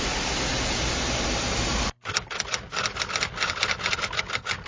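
A steady hiss like static runs for about two seconds and cuts off abruptly. About one and a half seconds in, a rapid run of keyboard typing clicks follows, several a second, as a search is typed on a phone keyboard.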